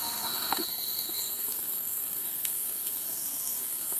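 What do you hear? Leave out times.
Rainforest insect chorus.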